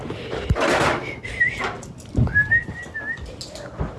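Whistling: a breathy rush about a second in, then two thin whistled notes, the first short and wavering, the second held nearly level for about a second.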